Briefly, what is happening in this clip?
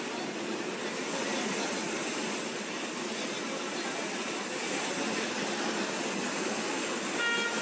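Passenger coaches of a departing train rolling past close by.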